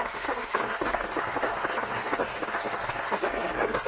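A group of people applauding, a dense patter of many hands clapping, with voices mixed in.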